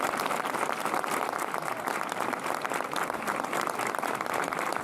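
Crowd applauding, with many overlapping hand claps.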